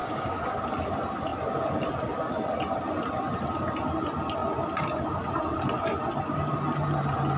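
Hot oil sizzling and bubbling steadily in a large wok of deep-frying chicken pieces, with scattered small crackles and one sharp knock about four and a half seconds in.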